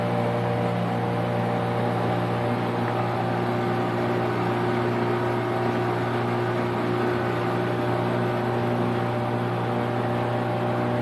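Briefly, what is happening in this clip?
A small boat's outboard motor running steadily at cruising speed, holding one even pitch throughout, with the rush of the hull moving through water.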